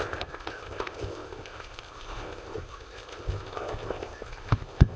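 Muffled water noise heard through a camera held just under the sea surface: bubbling and gurgling over a low rumble, with a few sharp clicks near the end.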